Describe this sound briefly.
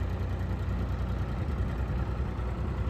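Engine of a self-propelled spray machine idling steadily, a deep even hum.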